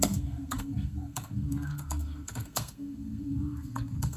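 Typing on a laptop keyboard: irregular, quick key clicks as a short line of text is entered, over a low steady hum.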